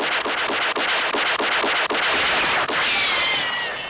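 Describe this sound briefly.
Film battle gunfire from automatic rifles and machine guns.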